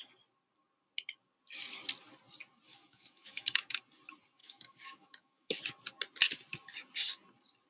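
Typing on a computer keyboard: a few single key clicks, then a quick, uneven run of clicks from about one and a half seconds in.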